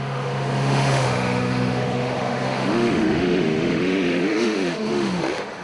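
An engine-like drone that swells in over the first second and holds a steady pitch, then from about three seconds in wavers up and down in pitch until it ends.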